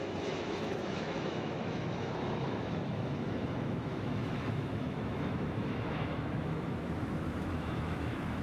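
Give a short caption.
Jet noise of a Boeing KC-135 Stratotanker's four turbofan engines at takeoff power as it climbs out and passes by. The engine whine slides down in pitch as it goes past, leaving a deeper, steady sound as it flies away.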